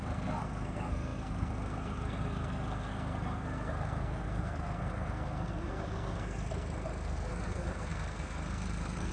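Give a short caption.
A small engine running steadily with a low hum, with faint indistinct voices behind it.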